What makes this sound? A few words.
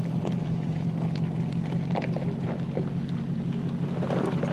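car engine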